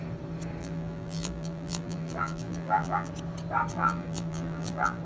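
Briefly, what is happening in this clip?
Curved grooming scissors snipping the hair off the front of a Lhasa Apso puppy's foot, in quick irregular snips.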